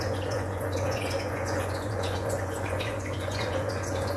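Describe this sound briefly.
An aquarium's internal filter running: a faint, steady trickle and drip of water with a constant low hum.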